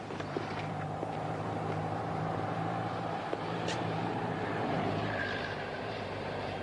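Street ambience of steady passing traffic with a low engine hum beneath it, and a few small clicks, the clearest about halfway through.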